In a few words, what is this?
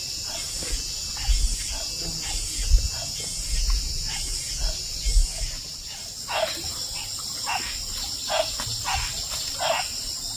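insects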